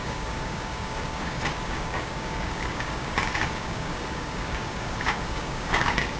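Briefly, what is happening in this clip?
A 3x3 Rubik's cube being turned quickly by hand, its plastic layers clicking and clacking in quick runs of turns with short pauses between.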